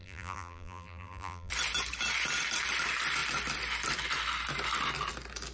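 Water pouring faintly into a glass mug, then a little under one and a half seconds in, a loud run of clinking as ice cubes knock against the glass, lasting about four seconds and cutting off suddenly.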